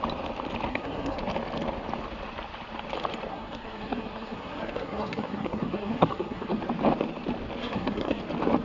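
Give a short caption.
Hardtail mountain bike riding a loose, rocky dirt trail: a continuous crunch of tyres on gravel and rock, with many small clicks and rattles from the bike.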